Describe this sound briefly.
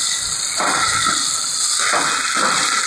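Tomato, garlic and green-chilli paste sizzling in mustard oil in a nonstick kadai, with a spatula scraping through it in repeated quick strokes. The paste is being fried down for a masala base.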